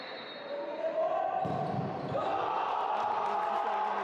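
Players' and spectators' voices shouting in a large echoing sports hall, with a sudden knock of a futsal ball being struck about one and a half seconds in. The shouting grows after the kick.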